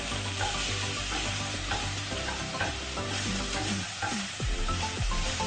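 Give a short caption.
Cubes of marinated beef sizzling as they stir-fry in a non-stick frying pan. A wooden spatula scrapes and taps against the pan as it turns them.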